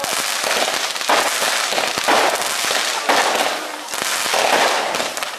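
Goldfish fireworks (suichū kingyo hanabi) darting across the water's surface, giving a dense hissing crackle with many quick sharp pops.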